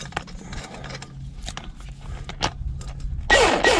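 Light clicks and taps of tool handling, then, about three and a half seconds in, loud rapid ratchet-wrench strokes with a metallic squeak as the 11/16 ratchet tightens a tailpipe expander's bolt.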